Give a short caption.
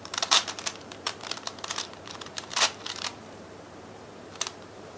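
Plastic clicking and clacking of a 5x5x5 V-Cube puzzle's layers being turned in quick, irregular runs.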